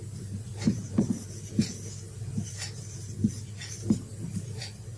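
Felt-tip marker writing on a whiteboard: a string of short squeaks and taps at irregular intervals as the words are written, over a steady low hum.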